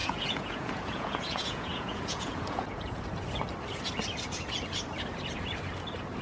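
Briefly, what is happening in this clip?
Small birds chirping and twittering again and again over steady outdoor background noise.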